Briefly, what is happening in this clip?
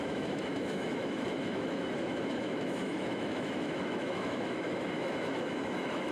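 Freight train with two diesel locomotives approaching, engines running with a low drone.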